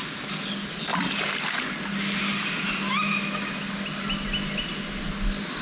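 Fishing rod cast off a baitcasting reel: a sharp swish, then the spool whirring as line pays out, falling in pitch over about a second, and a couple of knocks about a second in. Birds call in the background over a steady low hum.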